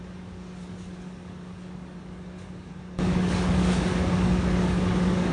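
Steady low hum of running machinery, with a fainter tone an octave above it. A little over two and a half seconds in, it suddenly becomes much louder, with a rushing noise over it.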